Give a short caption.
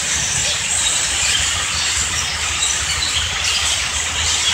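Huge flock of blackbirds chattering all at once: a dense, unbroken din of countless small high chirps and squeaks.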